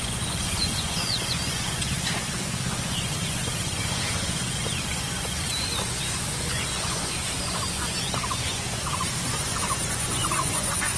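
Outdoor pond-side ambience: a steady low rumble with scattered faint bird calls, including short clustered calls of the kind domestic fowl make, and a faint steady high-pitched whine.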